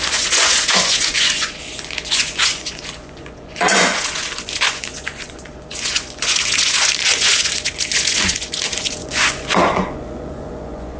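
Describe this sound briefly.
Kitchen handling sounds: clicks and knocks of a plastic salad spinner lid and containers.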